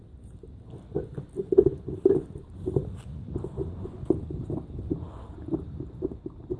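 Large dog gnawing on a bone chew held between its paws: irregular chewing clicks and scrapes, several a second, loudest about one and a half seconds in.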